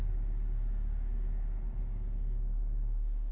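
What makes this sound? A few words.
rumble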